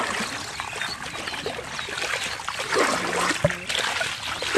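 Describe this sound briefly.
Shallow muddy water trickling and pouring steadily through a gap in a mud dam into a woven basket trap, with many small splashes from a crowd of small fish flipping in the shallow water.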